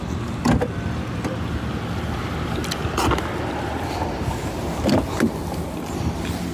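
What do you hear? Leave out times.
A 2017 Cadillac CT6 plug-in's body being handled: a few sharp clicks and knocks over a faint steady low hum.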